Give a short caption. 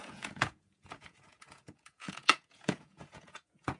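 Sharp plastic clicks and knocks.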